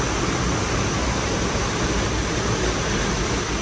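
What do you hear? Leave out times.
Steady, loud rush of water, an even unbroken noise with no pauses or changes.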